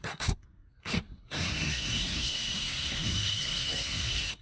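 Cordless drill with a 7/32-inch bit going through a pilot hole in a Sea-Doo jet ski hull. It starts with a few quick blips of the trigger, then runs steadily for about three seconds with a high whine and stops suddenly near the end.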